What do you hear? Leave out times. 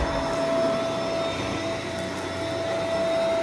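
Upright vacuum cleaner running on carpet, a steady motor whine with air rush.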